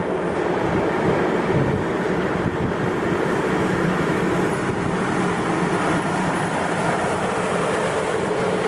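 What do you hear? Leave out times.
Locomotive-hauled Intercity train running along the platform. There is a heavy rumble as the head end passes.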